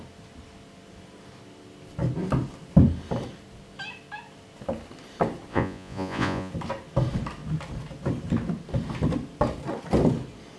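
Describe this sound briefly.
A tabby kitten play-fighting with a person's hand on a wooden floor: repeated thumps, scrabbling and scuffling of paws and body.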